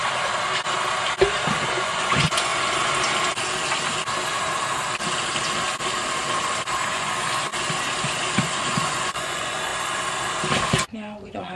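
Tap water running steadily from a bathroom faucet into the sink while a baby bottle is washed under it, with a few light knocks from the bottle and brush. The water cuts off abruptly near the end.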